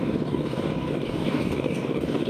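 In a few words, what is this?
engine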